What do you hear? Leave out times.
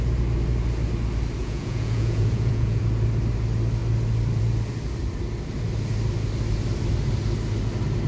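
Car driving on a wet road, heard from inside the cabin: a steady low rumble of engine and tyres.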